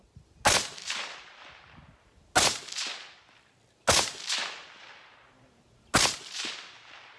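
Four rifle shots from a Fort Mills Firearms FMF15 piston-driven AR-15 in 5.56 with an 11.5-inch barrel, firing 77-grain match ammunition. The shots come about one and a half to two seconds apart, and each trails off over about a second.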